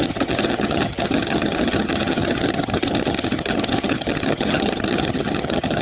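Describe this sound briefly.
Black Cat 'Little Big Show' fountain firework.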